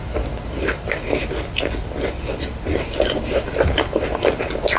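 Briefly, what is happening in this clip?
Close-up mouth sounds of a person chewing chocolate desserts.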